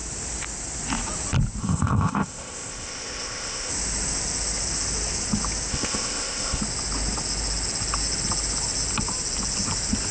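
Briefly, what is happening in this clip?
Steady, high-pitched chorus of insects singing at night.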